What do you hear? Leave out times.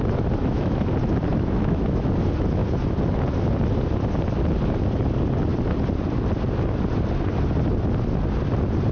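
Steady rumble of tyre and wind noise from a car driving at highway speed, with no changes or separate events.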